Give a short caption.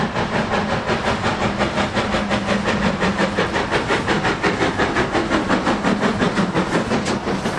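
Steam locomotive chuffing in a fast, even beat as it approaches and passes, growing louder.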